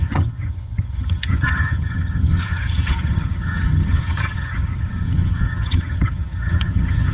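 A fallen enduro dirt bike being wrestled on a muddy slope: rumbling handling noise with a sharp knock just after the start and another near the end.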